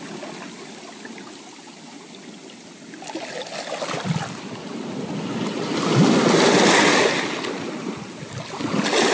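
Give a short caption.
Ocean surf breaking and washing in as a steady rush that swells with each wave and ebbs between them, about six surges in half a minute.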